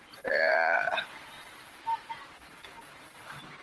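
A short, pitched vocal sound from a person on a video call, under a second long, about half a second in, followed by faint scattered noises.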